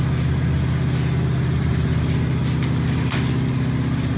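Steady low mechanical hum, with a short click about three seconds in.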